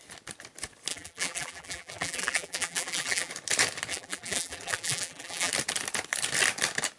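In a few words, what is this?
plastic bag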